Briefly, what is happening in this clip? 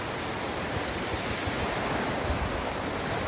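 Small sea waves breaking and washing up a sandy beach.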